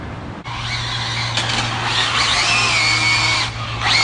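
Twin electric motors of an Arrma Felony RC car whining under throttle: the pitch glides up and holds, drops off briefly about three and a half seconds in, then climbs again near the end.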